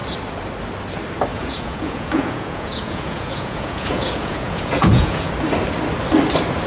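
A bird chirps repeatedly, one short high falling chirp about every second and a half. Among the chirps are a few light knocks and one heavy thump about five seconds in.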